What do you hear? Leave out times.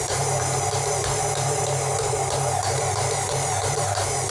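KitchenAid Artisan stand mixer running steadily with its dough hook kneading pizza dough.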